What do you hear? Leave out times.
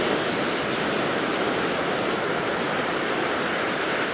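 Ocean surf washing onto a beach: a steady, continuous rush of breaking waves.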